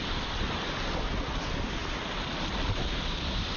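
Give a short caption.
Whitewater rapids rushing steadily, with low buffeting on the microphone.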